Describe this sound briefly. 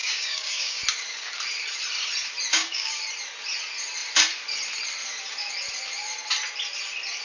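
Broken drinking-glass pieces scraping and clinking against each other as they are handled: a continuous high squeaking and grating, broken by occasional sharp clicks.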